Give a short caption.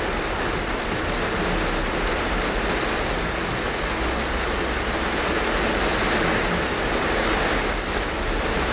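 Heavy rain on a moving car and its tyres hissing on the flooded road, heard from inside the cabin as a steady rushing noise that swells and eases a little.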